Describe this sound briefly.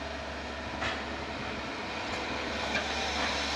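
Hitachi hydraulic crawler excavator running steadily under load, with repeated bursts of scraping and rattling as its bucket digs soil and rocks and dumps them into a dump truck's bed.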